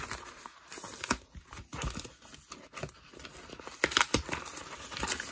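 Yellow plastic bubble mailer being torn open and crinkled by hand: irregular tearing and rustling, loudest about two-thirds of the way through.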